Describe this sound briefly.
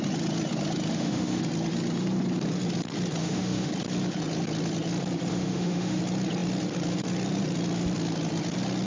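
Rolls-Royce Kestrel supercharged V-12 aero engine running steadily on a test stand through its short open exhaust stubs, loud, with small shifts in pitch.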